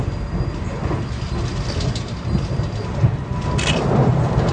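Running noise of an express passenger train heard from inside a coach: a steady rumble of wheels on rail. Near the end there is one sharp clack, and the rumble grows louder as the train runs onto a steel truss bridge.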